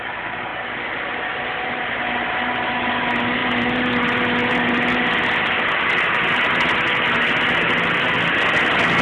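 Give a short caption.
Tractor engine running steadily at a constant pitch, pulling a disc plough. It grows steadily louder throughout.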